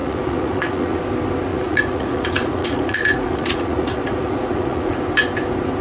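Small metal and plastic parts of a Tokyo Marui Hi-Capa airsoft pistol clicking and clinking as they are handled and fitted together: a scatter of sharp taps, the loudest a quick pair about three seconds in, over a steady background hum.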